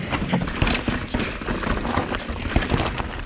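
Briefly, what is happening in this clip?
Norco Sight full-suspension mountain bike rolling fast off a wooden deck and onto loose gravel: tyres crunching over dirt and stones while the bike rattles with a quick, uneven run of knocks.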